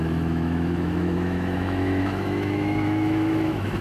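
Yamaha YZF 1000cc motorcycle's inline-four engine pulling steadily at low revs, heard from on board, its pitch rising slowly as the bike gathers speed. Near the end the throttle is eased off and the engine note drops and quietens.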